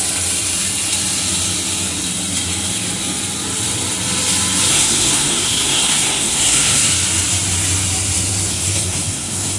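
Hot mustard oil sizzling steadily in a kadai where vola fish are frying.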